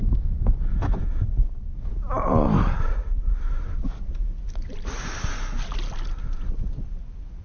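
Wind rumbling on the microphone while a pike is released back into the water by hand, with a short falling grunt of breath about two and a half seconds in and a splash of water lasting a second or two about halfway through.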